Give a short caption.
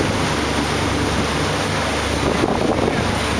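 Wind buffeting the microphone over the steady rush of water along the hull of a sailboat under way.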